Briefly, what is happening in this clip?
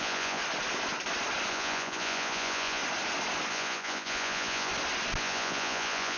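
Several long strings of Chinese firecrackers going off at once, very loud: a dense, unbroken crackle of bangs with a few sharper cracks standing out.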